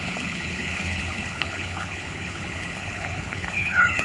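Steady outdoor background of a low hum and a soft hiss, with a few faint clicks and some short, high, sliding calls near the end.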